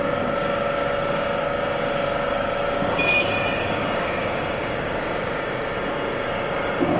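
Electric screw jack system running: the drive motor and linked worm-gear screw jacks give a steady, even hum while the lifting screws travel. A brief high-pitched squeal comes about three seconds in, and a short knock near the end.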